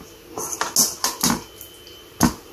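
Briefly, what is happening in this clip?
Hand rubbing raw hilsa steaks with salt and turmeric in a stainless-steel bowl.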